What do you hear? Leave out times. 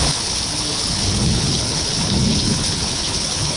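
Heavy rain pouring onto a paved road, a steady hiss of falling water.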